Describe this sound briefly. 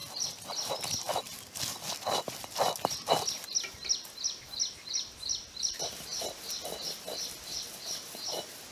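Stone roller crushing and grinding fresh turmeric on a flat stone grinding slab (ammi).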